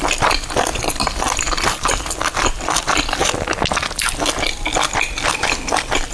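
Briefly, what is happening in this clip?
Close-miked chewing and biting of pan-fried dumplings, with crunching from the crisp browned crust and wet mouth sounds in quick, irregular clicks.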